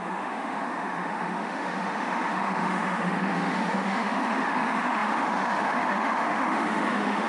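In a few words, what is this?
ambient noise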